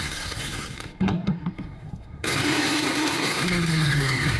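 A few clicks and rattles, then an electric mixer grinder switched on about halfway through, running loud and steady as it grinds dry-roasted whole spices (coriander seeds, dried red chillies, curry leaves) into masala powder. Its hum falls in pitch over the last second.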